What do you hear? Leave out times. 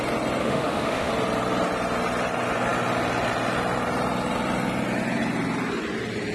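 An Al-Ghazi tractor's diesel engine runs steadily under load as it hauls a heavily loaded sugarcane trolley past at close range.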